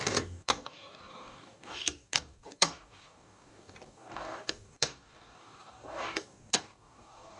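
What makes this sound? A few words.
fingerboard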